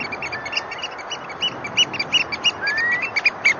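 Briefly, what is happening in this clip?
Oystercatcher calling: rapid runs of repeated shrill piping notes over a steady background hiss.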